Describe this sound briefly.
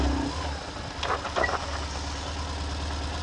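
Motorcycle engine running steadily at low speed.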